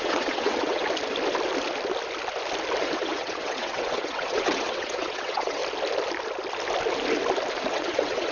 river Drava, Loka - legs and river, close-up flux